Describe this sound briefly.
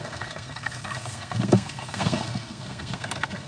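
A hand digging into wet mud in a field-crab burrow among rice plants: irregular pats, squelches and scrapes.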